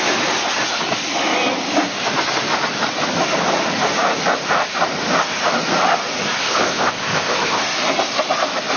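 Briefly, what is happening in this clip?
Pressure-washer jet spraying water onto a car's body and windows, rinsing off the foam: a loud, steady hiss.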